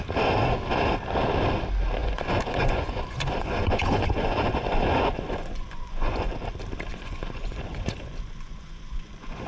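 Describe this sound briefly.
Water slapping and gurgling against a small boat's hull, with irregular knocks and rustles from handling on board.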